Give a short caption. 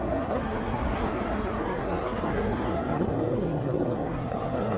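Wind buffeting an action camera's microphone during a tandem parachute descent under an open canopy: a steady, loud rush of air.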